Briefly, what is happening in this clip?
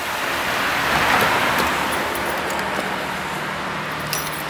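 Mini One convertible's engine running over a steady hiss of street noise.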